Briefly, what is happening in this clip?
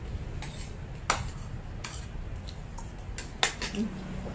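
Metal spoons clinking against ceramic plates and bowls during a meal: a few separate sharp clinks.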